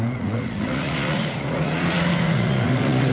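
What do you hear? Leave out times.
Ford Escort Mk2 rally car engine driven hard on loose gravel. Its note climbs and drops again and again through gear changes and lifts off the throttle.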